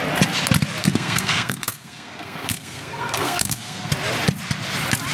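Scattered black-powder rifle-musket fire: about a dozen sharp shots at irregular spacing, some loud and close, others fainter. Voices are heard in the background about halfway through.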